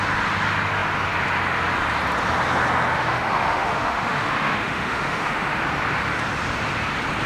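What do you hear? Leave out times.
Boeing 777-200ER's Pratt & Whitney PW4000-series turbofans on landing approach.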